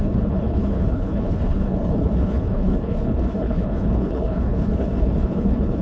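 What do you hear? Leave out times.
Steady rumble of a car driving: road and engine noise with a constant low hum and no sudden events.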